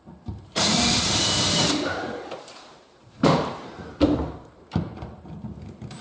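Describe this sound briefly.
Cordless drill-driver fixing a metal drawer runner to a kitchen cabinet side.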